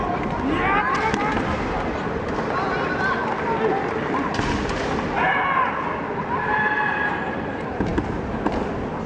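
Kendo fencers' kiai: drawn-out shouts, with the longest cry held about a second and a half past the middle, over the steady hum of a gymnasium crowd, and a few sharp clacks of bamboo shinai late on.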